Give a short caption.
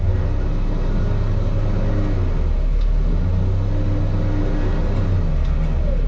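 Niva 4x4's engine running hard, its pitch rising and falling several times as it is revved up and eased off, over a steady low rumble.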